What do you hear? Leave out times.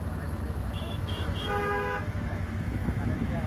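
Traffic in a stalled highway jam: engines running under a steady rumble, with vehicle horns honking repeatedly.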